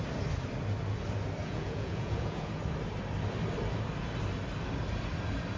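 Manifest freight train cars rolling past at close range: a steady, loud rumble of steel wheels on the rails.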